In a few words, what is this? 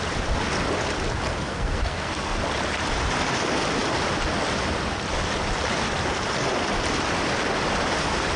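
waves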